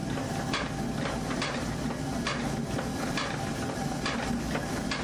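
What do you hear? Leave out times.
Wooden tower-windmill machinery running under load.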